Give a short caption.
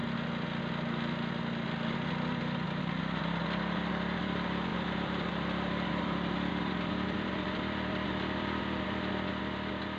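GX160-type single-cylinder four-stroke engine running a primed centrifugal water pump at a steady speed, its pitch shifting slightly a few times as the pump takes up water. Water splashes out of the pump.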